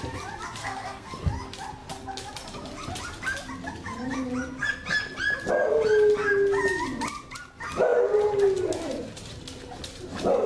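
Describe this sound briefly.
A litter of young puppies yipping and whining over one another.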